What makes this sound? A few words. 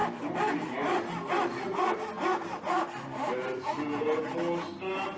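fretsaw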